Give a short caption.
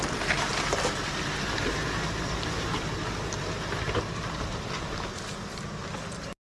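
Four-wheel-drive vehicle driving a rough track: a steady engine and tyre rumble with wind on the microphone and scattered knocks.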